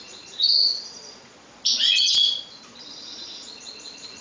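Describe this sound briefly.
Caged goldfinch hybrid singing.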